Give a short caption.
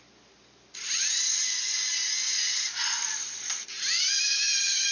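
LEGO Mindstorms EV3 servo motors whining through their gears in several bursts as the GRIPP3R robot drives and closes its claws on a stack of tires.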